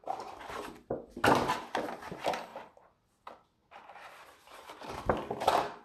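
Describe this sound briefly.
Stiff glossy paperboard Dungeon Master's screen being handled, flipped over and unfolded above a cardboard box.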